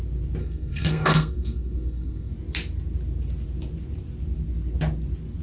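A few sharp clicks and small pops of thick glittery slime being squeezed out of a plastic piping bag into a glass dish, the loudest cluster about a second in, over a steady low hum.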